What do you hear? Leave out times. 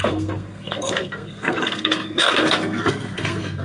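Backhoe loader's diesel engine running steadily while its steel bucket scrapes and knocks against rocks and stones.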